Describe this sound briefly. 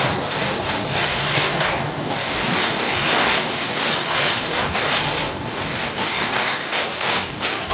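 1906 John Stephenson-built streetcar heard from inside its wooden body while running along the track: a steady rumble and rattle of the car and its wheels on the rails.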